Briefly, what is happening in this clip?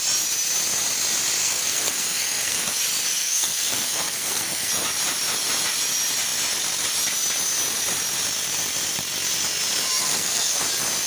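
Electric angle grinder grinding steel: a steady hiss with a high whine whose pitch wavers up and down as the disc bites.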